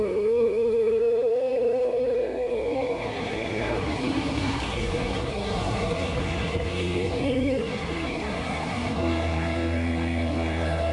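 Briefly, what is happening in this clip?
2015 Yamaha R1's crossplane inline-four engine at racing revs, its pitch repeatedly climbing under acceleration and dropping on gear changes and braking as the bike laps the track.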